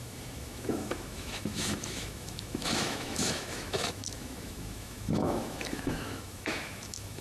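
Small plastic and metal parts of a flashlight tail-cap switch being handled and fitted together by hand, giving faint scattered clicks and rustles, with one louder knock about five seconds in.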